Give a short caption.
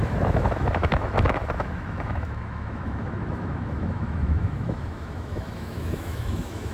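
A car driving on the road: steady low engine and tyre rumble, the noise swelling and easing at times as it moves through traffic.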